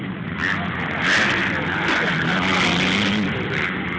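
Motocross motorcycle engines running and revving, their pitch rising and falling.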